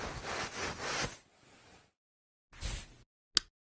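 Towel rubbing over wet hair in a run of quick strokes, stopping about one and a half seconds in. Near the end comes a short rustle, then a single sharp click.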